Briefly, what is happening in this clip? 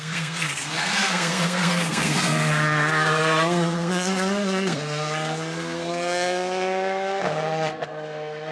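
Rally cars passing at speed on a tarmac stage, engines held at high revs with the pitch climbing and stepping down through gear changes. Two separate passes, each cut off abruptly.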